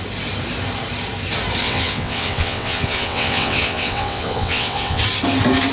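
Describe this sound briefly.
Wire brush and cloth scrubbing the surface of a freshly cast iron truck brake drum in repeated rasping strokes.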